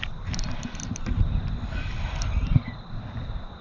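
Low, uneven rumble of handling noise with scattered faint clicks as a spinning reel is wound against a hooked fish.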